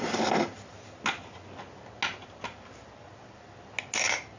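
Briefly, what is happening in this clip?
Light metallic clicks and taps of a screwdriver and small tools working on a car audio amplifier's circuit board.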